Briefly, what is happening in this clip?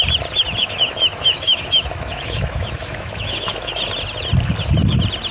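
A flock of ducklings peeping.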